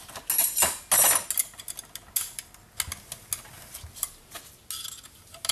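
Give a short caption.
Steel clutch plates and friction discs of a TH400 automatic transmission's clutch drum clinking and clattering as they are handled and reseated. The sound is irregular metallic clicks and knocks.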